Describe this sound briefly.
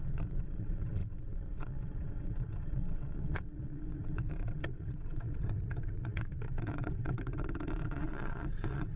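Blokart land yacht running fast over beach sand: a steady rumble of wind and rolling wheels, with frequent short knocks and rattles from the kart and the camera's pole mount.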